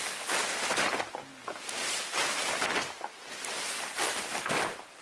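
Wet tent fabric rustling and swishing as it is bunched up and pulled together by hand for packing, in a series of loud swishes about one every second or so.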